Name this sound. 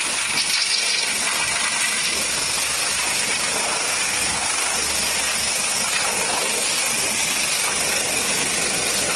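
pressure washer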